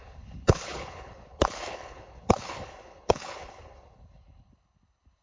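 Four pistol shots fired in quick succession, slightly under a second apart, each followed by a short echo that dies away.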